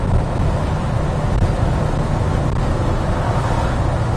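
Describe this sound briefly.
Steady engine and road rumble heard inside the cab of a semi-truck driving on the highway.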